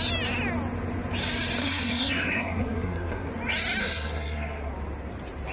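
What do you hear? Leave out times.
Kitten squalling in distress while another kitten pins it down in a fight.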